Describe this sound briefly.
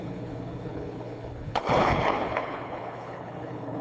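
Helicopter's steady drone overhead.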